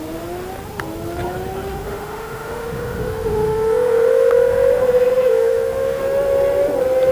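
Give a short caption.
High-revving sport-bike engine approaching at full throttle, its pitch climbing steadily with a short dip at each of about four upshifts, and growing louder as it nears.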